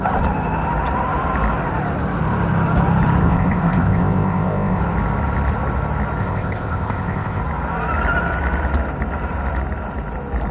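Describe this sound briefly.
Radio-controlled Toyota Land Cruiser 40 driving over concrete, heard from its onboard camera: the electric motor and gears whine, rising and falling in pitch with the throttle, over a low rumble of tyres and road.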